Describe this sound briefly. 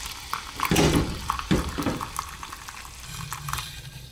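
Tea being made: a few sharp clinks and knocks of cups and utensils, with stretches of liquid being poured and stirred in between.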